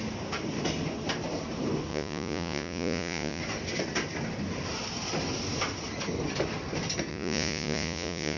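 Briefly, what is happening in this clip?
Freight train of CSX open-top coal cars rolling past, steel wheels rumbling steadily on the rails.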